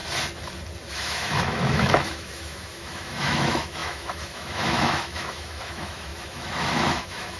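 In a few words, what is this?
sponge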